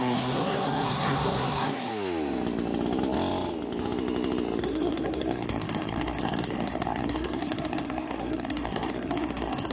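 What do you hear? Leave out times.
Tokai two-stroke chainsaw running: held at high revs for a long stretch.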